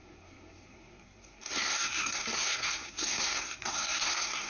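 Peanuts with chopped onion, tomato and green chilli being mixed by hand in a stainless steel bowl: the nuts rattle and scrape against the steel with sharp clicks. The mixing starts about one and a half seconds in and stays loud.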